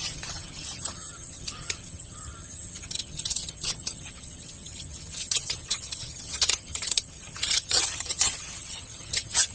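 Crisp rustling and sharp snapping of sweet corn leaves and husks as a young ear is worked loose and snapped off the stalk by hand. The crackles come in a scattered run, loudest between about five and a half and eight and a half seconds in.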